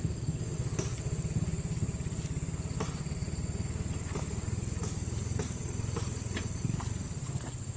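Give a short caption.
An engine idling with a low, steady rumble that slowly fades, with scattered sharp clicks and knocks from digging in the mud, over a constant high-pitched whine.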